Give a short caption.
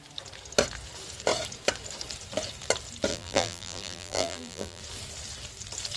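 Chopped garlic and red chilies sizzling in hot oil in a steel wok, with a metal spatula scraping and clinking against the wok at irregular intervals as they are stir-fried.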